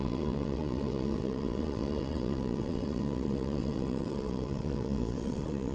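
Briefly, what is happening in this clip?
Airbus A350-900's Rolls-Royce Trent XWB turbofans at taxi power as the jet rolls past close by: a steady rumble with a high engine whine over it.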